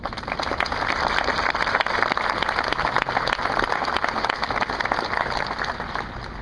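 Audience applauding: a dense patter of many hands clapping that breaks out suddenly and tapers off near the end.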